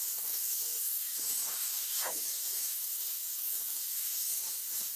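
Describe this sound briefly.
Handheld high-speed rotary tool with a small grinding bit running along the groove of a steel cleaver blade: a steady high whine with grinding hiss.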